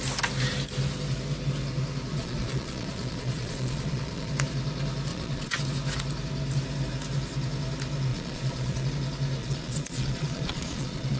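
A steady low mechanical hum, with a few light clicks and rustles of the paper manual being handled.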